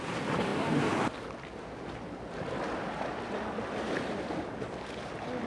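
Sea water surging and splashing against a concrete wall, with wind on the microphone. The louder rush cuts off abruptly about a second in, leaving a softer, steady rush of surf and wind.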